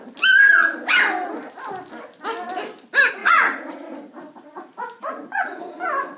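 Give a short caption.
A litter of 18-day-old Border Collie puppies yapping and squealing, many short high-pitched calls that rise and fall in pitch.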